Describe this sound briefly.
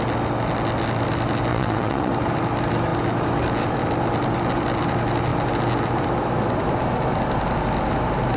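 Roland Aircraft Z602 ultralight's engine and propeller running steadily in flight, heard from inside the cockpit as a constant drone with a high whine on top.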